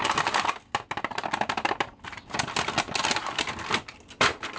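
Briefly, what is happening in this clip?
A cardboard toy box and clear plastic bag crinkling and rustling as an action figure is unpacked by hand.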